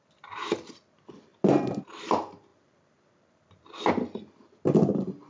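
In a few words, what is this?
kitchen sink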